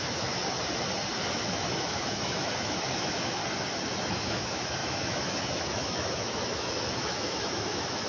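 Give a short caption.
Stream water rushing over rocks, a steady, even roar throughout.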